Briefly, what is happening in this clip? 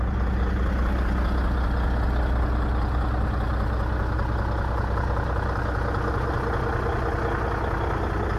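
Scania 113M 360 truck's 11-litre straight-six diesel engine idling steadily.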